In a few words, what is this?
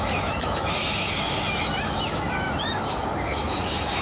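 bird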